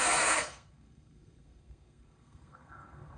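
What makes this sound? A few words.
static noise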